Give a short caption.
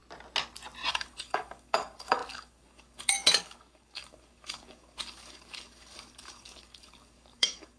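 Chewing and mouth sounds of someone eating fried beef and rice.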